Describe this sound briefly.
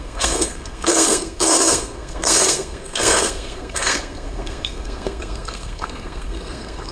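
A person slurping spicy instant fire noodles close to the microphone.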